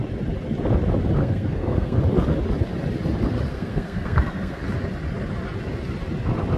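Off-road 4x4 vehicle driving along a rough track, its engine and tyre noise mixed with wind buffeting the microphone.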